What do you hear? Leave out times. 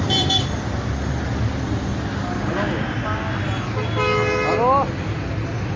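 Slow, dense road traffic with car horns honking again and again in short blasts.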